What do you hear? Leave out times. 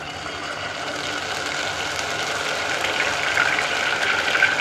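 Ghewar batter poured in a thin stream from a squeeze bottle into hot desi ghee, sizzling and bubbling. The sizzle starts as the batter hits the ghee and grows steadily louder as more batter goes in and the ghee froths up.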